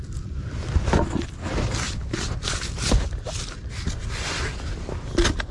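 Footsteps on railroad ballast rock, separate sharp steps that come about every half second near the end.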